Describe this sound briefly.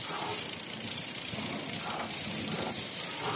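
Automatic facial tissue bundling machine and its conveyor running: a steady high hiss with frequent light, irregular clicks and knocks from the mechanism.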